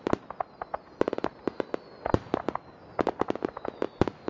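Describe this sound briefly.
Aerial fireworks bursting in rapid succession: many sharp bangs and crackles, overlapping one another.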